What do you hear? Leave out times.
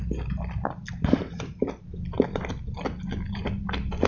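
Close-miked chewing of a turkey shawarma in a grilled flatbread wrap: a steady run of wet mouth clicks and smacks.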